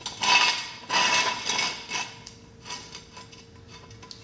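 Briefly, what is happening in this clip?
Steel jack stand being handled and set in place on a concrete floor: irregular metal clanks and scrapes.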